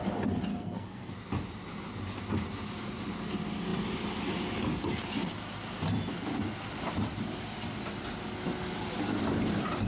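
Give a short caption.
Mercedes Econic refuse lorry running with its rear bin lifter working. The lifter raises and tips blue wheelie bins into the hopper with a steady low hum, over repeated bangs and clattering as bins knock against the lift and recyclables fall in.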